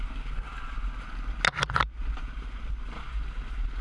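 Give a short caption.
Off-road trail motorcycle engine running steadily under a heavy low rumble as the bike rides a muddy, rutted lane. Several sharp knocks and clatters come from the bike jolting over the ruts.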